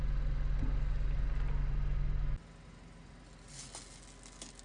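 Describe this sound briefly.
A car engine idling close by as a steady low drone.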